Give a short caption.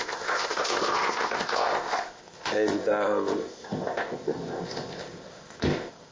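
Kitchen handling sounds.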